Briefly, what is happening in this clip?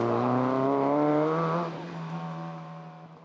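Fiat Seicento rally car engine revving hard as the car accelerates past.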